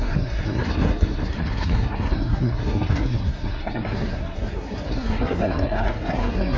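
Wind buffeting an action camera's microphone, with the rumble and rattle of a mountain bike riding fast down a rough trail. About five and a half seconds in, a brief wavering pitched sound cuts through for about a second.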